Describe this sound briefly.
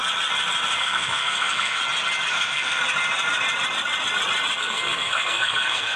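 HO scale model double-stack train running past.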